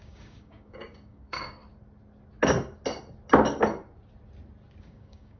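Brief scuffle between pet cats: several sharp, loud bursts in quick succession, the loudest cluster just before the middle.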